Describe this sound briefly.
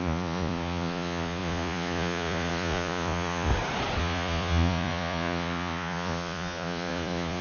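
Steady rushing noise: wind buffeting the microphone, mixed with the rush of a small mountain stream cascading over rocks.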